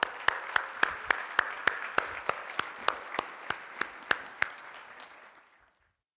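Audience applauding, with one pair of hands clapping close and sharp about four times a second over it. The applause dies away about five and a half seconds in.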